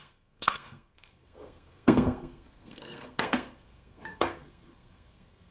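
Pneumatic brad nailer firing 1 1/4-inch brads into thin pine strips of a frame: about four sharp shots a second or so apart.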